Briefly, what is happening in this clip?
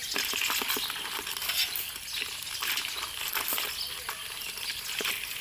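Hands rummaging through wet weeds and grit in a metal pot, with scattered small clicks and knocks as eels and crabs are picked out.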